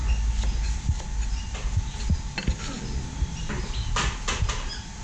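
A kitchen knife chopping a bunch of greens on a thick wooden chopping block: irregular dull knocks, with several sharper strikes about halfway through and near the end.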